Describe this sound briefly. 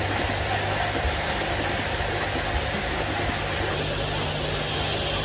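Automatic hinge assembly machinery running: vibratory bowl feeders and a rotary indexing assembly table make a steady mechanical hum and hiss.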